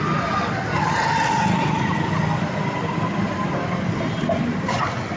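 Steady background traffic rumble, with a faint drawn-out tone starting about half a second in and a single sharp click near the end.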